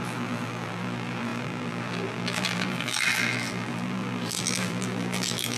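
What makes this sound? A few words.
press tool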